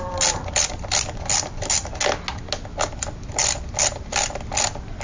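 Ratchet clicking in a steady rhythm, about three clicks a second, as the new lever's pivot bolt and nut are tightened with the bolt counter-held by an Allen key; the clicking stops just before the end.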